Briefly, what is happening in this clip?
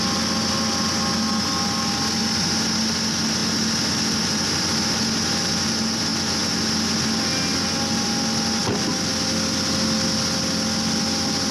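80x100 horizontal directional drill rig running steadily: engine and hydraulic drive with a constant hum and a steady high hiss while the drill pipe turns under a water spray, with a couple of faint clicks.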